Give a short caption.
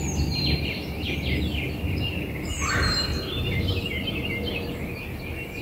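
A dawn chorus of small birds chirping and trilling continuously, with a few louder, lower falling calls now and then. A low, steady rumble runs underneath.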